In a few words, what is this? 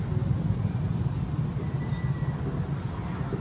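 birds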